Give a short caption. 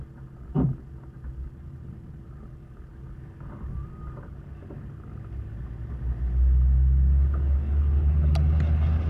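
Toyota Land Cruiser HZJ78's 4.2-litre straight-six diesel and the tyres running along a dirt road, with a steady low rumble.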